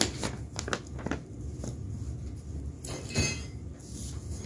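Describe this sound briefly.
A sheet of paper rustling and crackling as it is unfolded and handled.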